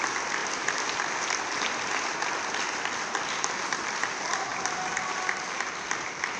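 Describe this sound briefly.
Audience applauding.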